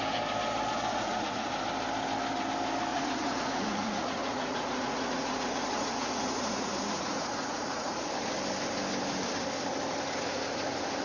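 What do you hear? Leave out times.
Belt-driven wheat thresher running steadily, a continuous mechanical drone with an engine-like hum.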